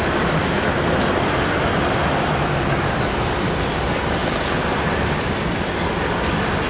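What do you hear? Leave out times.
Steady outdoor background noise, a low rumble with hiss.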